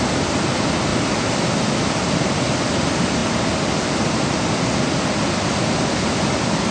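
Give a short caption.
Steady rush of floodwater pouring over a lake's stepped overflow weir, the tank spilling its surplus after heavy rain.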